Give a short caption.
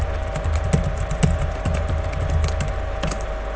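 Typing on a computer keyboard.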